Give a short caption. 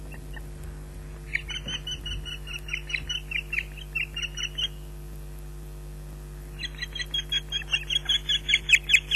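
Osprey alarm calls.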